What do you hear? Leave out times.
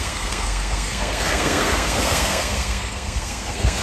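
Wind buffeting the microphone over small waves washing on the shore.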